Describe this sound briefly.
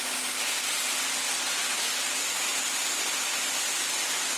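Steady, loud rushing hiss of a rebar straightening and cutting machine running, with a faint steady hum underneath.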